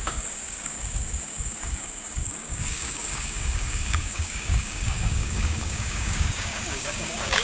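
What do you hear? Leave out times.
Mountain bike riding down a dirt forest trail: wind rumbling on the handlebar camera's microphone, with the bike rattling and knocking over bumps and roots.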